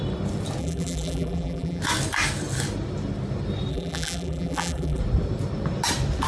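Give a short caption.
A steel spoon clinking and scraping against a small stainless-steel bowl while an ingredient is spooned into the cooking pot.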